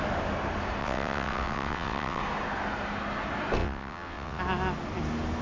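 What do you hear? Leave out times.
Steady rumble and road noise of a taxi, heard from inside the car.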